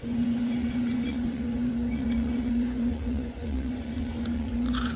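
A steady low mechanical hum drones throughout. Near the end comes a short crisp crunch as a fried potato chip is bitten.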